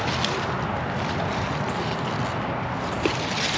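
Steady low outdoor background hiss with a few faint ticks and rustles from hands handling freshly pulled radish plants.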